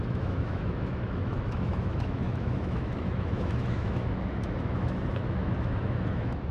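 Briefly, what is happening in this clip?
Steady low hum of a boat's motor running, with wind rushing across the microphone.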